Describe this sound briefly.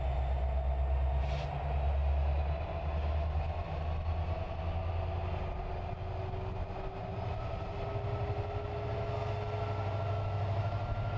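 Three EMD SD70ACE diesel-electric locomotives, each with a 16-cylinder EMD 710 two-stroke engine, working hard to restart a heavy loaded freight train uphill: a loud, steady diesel rumble with turbocharger whine that slowly rises in pitch. A few brief sharp sounds cut through.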